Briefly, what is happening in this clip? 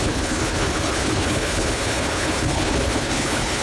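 Gleaner combine running under load while harvesting corn, heard from inside the cab: a steady mechanical din with a constant hum underneath, unchanging throughout.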